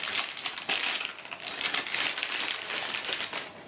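Clear plastic bag crinkling and rustling in the hands as a small Barlow lens is unwrapped from it, a dense run of irregular crackles.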